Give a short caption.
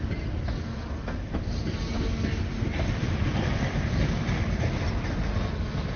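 Freight train of covered hopper cars rolling past close by: a steady rumble of steel wheels on the rails, with clickety-clack from the wheels.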